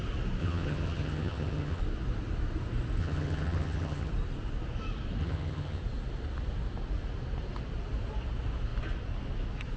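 Steady city street traffic noise: motor vehicles passing on a busy road, with a few faint clicks near the end.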